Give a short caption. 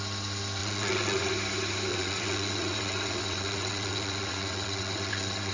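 Tormek T7 wet grinder's motor humming steadily while a knife blade is held against its slowly turning water-cooled grindstone. A grinding hiss of steel on stone swells and fades as the blade is worked.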